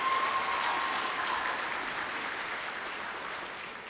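Audience applauding, loudest at the start and slowly dying away. A thin steady tone sounds over the first second and a half.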